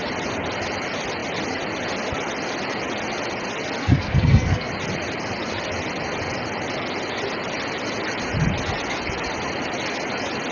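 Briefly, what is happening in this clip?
Very heavy rain pouring onto clay tile roofs, a steady dense hiss of water.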